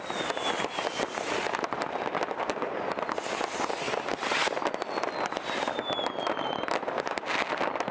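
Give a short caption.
Many fireworks rockets and firecrackers going off at once in a dense, continuous crackle of pops and bangs, with a few sharper bangs and several falling whistles.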